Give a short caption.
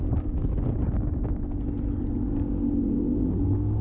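A Mercury 250 Pro XS outboard drives a bass boat at speed, with wind rushing over the microphone.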